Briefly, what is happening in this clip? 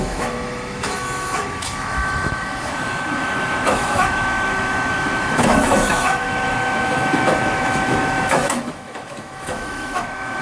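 Puffed rice cake machine running, a steady hum with several held tones from its hydraulic drive.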